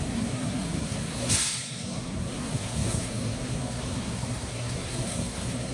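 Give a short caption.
Automated truck wash running on a semi tractor: a steady mechanical hum under a rushing noise.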